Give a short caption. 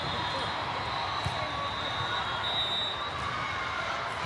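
The echoing din of a large hall full of indoor volleyball: many voices of players and spectators calling and chattering, with the sharp smacks and thuds of volleyballs being hit and bouncing on the courts.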